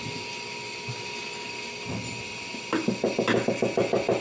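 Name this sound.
coffee grinder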